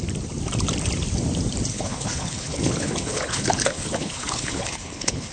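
Wind rumbling and buffeting on the microphone, over the lapping of choppy river water.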